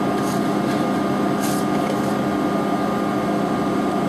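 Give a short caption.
Steady machine hum with a couple of fixed tones, typical of a desktop computer's fan running, and a few faint clicks while a web page is scrolled with the mouse.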